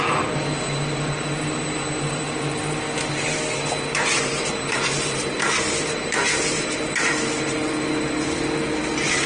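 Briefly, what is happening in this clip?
Commercial dough mixer running steadily as its hook kneads a large batch of bread dough in a steel bowl. Scattered clicks and knocks of metal against the bowl come over the hum.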